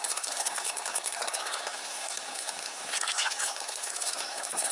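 Scales being scraped off a buffalo fish with a scaling tool: a fast, continuous run of short scraping strokes.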